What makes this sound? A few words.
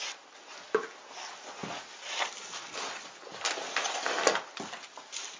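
crawling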